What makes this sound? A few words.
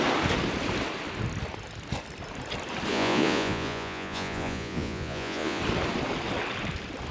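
waves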